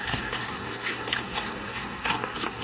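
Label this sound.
scraping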